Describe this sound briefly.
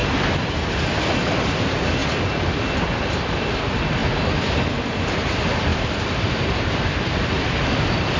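Autorack freight cars rolling past: a steady rumble of steel wheels on rail, with clicks as the wheels cross rail joints.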